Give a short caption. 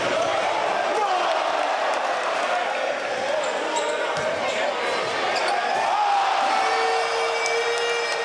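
Live game sound in a packed gym: crowd chatter and shouts over a basketball bouncing on the hardwood court.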